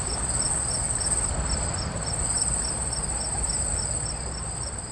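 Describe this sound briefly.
Insects chirping.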